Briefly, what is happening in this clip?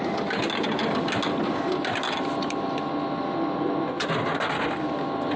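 Frozen-food vending machine's dispensing mechanism running after a selection: a steady motor whir with a few sharp clunks as it delivers the item.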